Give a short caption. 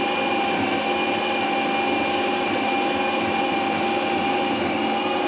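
Ninja Creami ice cream maker running on its Ice Cream program, its motor-driven blade shaving down a frozen block of ice-cream base in the pint: a steady motor whine with a constant pitch.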